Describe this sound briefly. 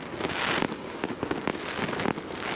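Aerial fireworks display: a rapid, unbroken run of bangs and crackles from shells bursting overhead.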